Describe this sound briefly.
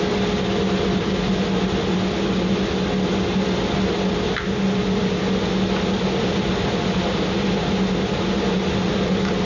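Table saw and shop dust collection running steadily: a constant machine hum with two steady tones under an even rushing noise. A few faint clicks of wooden pieces being set into the fixture.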